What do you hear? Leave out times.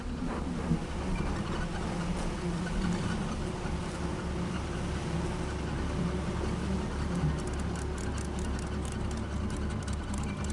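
An engine idling steadily beneath the buzzing of honeybees around their hives.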